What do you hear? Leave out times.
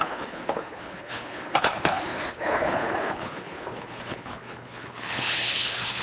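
Kitchen handling sounds: light clicks and knocks of utensils and trays being moved on a countertop.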